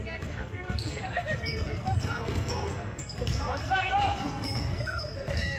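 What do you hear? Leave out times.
Basketball bouncing and dribbling on a hardwood gym court during a game, with players' voices echoing around the large hall.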